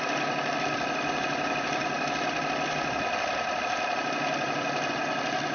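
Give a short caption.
A 7x10 mini-lathe running steadily on power feed, its motor and gears whining in several steady tones, while an indexable insert turns down a 3/4-inch black steel pipe.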